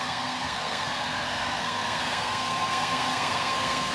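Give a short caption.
Versatile DT620 track tractor's engine running steadily under load as it pulls a planter.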